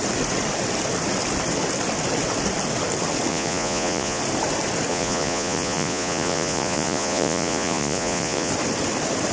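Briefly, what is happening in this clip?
River water rushing and splashing over boulders in small cascades, a steady unbroken rush.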